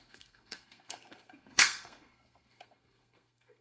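A few sharp clicks and knocks, the loudest a single sharp smack a little under two seconds in.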